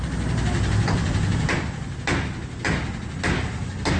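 Hammer driving nails into wooden roof framing: six sharp, evenly spaced blows, a little under two a second, starting about a second in.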